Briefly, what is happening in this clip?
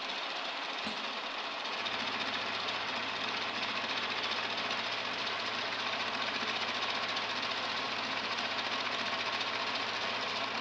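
Universal milling machine running.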